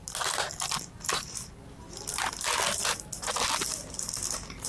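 A plastic courier mailer being torn open by hand: a series of uneven crinkling rustles and rips of the plastic.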